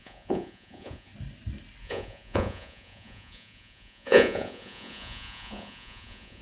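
A few light knocks and taps, then a stainless steel lid set down on an appam pan with a clank about four seconds in, followed by faint sizzling of the batter cooking under the lid.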